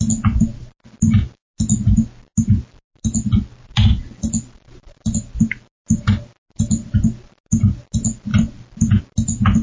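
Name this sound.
mouse click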